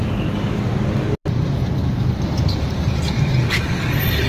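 Steady low rumble of outdoor street ambience with road traffic, broken by a momentary drop-out about one and a half seconds in; a few faint clicks in the second half.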